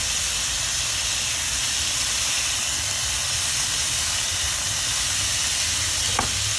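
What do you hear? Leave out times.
Carrot pieces and halved tomatoes frying in oil on a ridged grill pan: a steady sizzling hiss.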